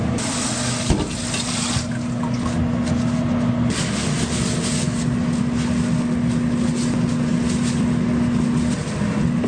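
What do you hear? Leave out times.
Steady mechanical hum.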